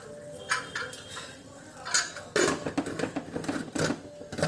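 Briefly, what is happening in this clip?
Pressure cooker lid clanking against the metal pot as it is picked up and fitted on: a string of sharp metal clinks and clatters.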